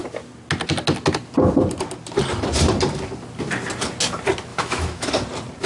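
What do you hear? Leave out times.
Typing on a computer keyboard.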